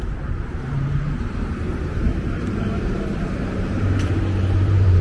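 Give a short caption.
Street traffic.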